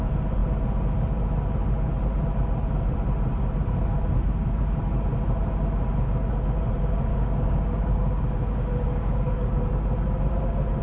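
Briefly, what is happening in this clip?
Train running along the track.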